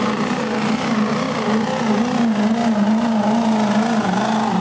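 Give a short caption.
Turbocharged diesel pickup engine under full load, pulling a weight-transfer sled.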